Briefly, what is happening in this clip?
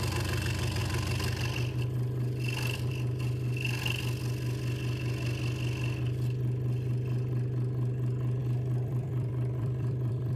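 Hegner Multicut 2S scroll saw running and cutting pierce work in a stacked wooden blank: a steady motor hum with the fast rhythmic pulse of the blade strokes, and a rasping cutting sound that comes and goes as the wood is fed.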